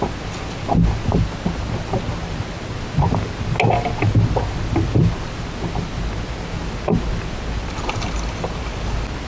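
Knocks and thumps of gear against a fishing boat's hull and deck as a landing net is picked up and a fish is netted, about seven hits in all, the loudest a sharp clack about four seconds in.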